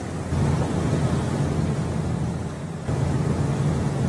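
Room tone: a steady low hum and hiss of background noise with no distinct event.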